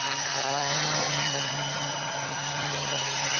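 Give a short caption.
A 6S electric RC aerobatic plane landing.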